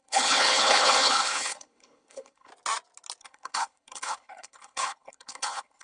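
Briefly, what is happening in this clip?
Milwaukee Fuel cordless ratchet whirring as it spins out battery tray bolts, in two short runs.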